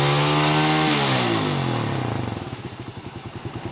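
Motorcycle engine held at high revs, then the throttle is released about a second in and the revs fall away to a steady idle.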